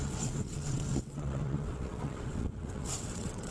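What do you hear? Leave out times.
Boat engine running steadily, a low drone, with a high hiss that comes and goes over it.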